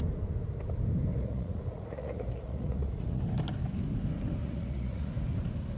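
Loud, uneven low rumble of street ambience, with a few faint ticks.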